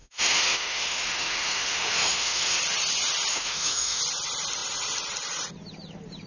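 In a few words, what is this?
frying meat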